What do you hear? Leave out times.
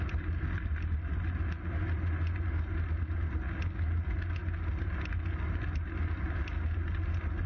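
Steady, loud rumble of wind and road vibration picked up by a GoPro Hero 2 clamped to a moving bicycle's seat post.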